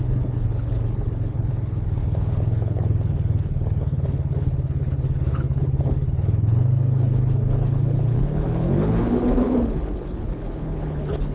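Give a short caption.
Polaris RZR side-by-side's engine running steadily under way on a gravel road.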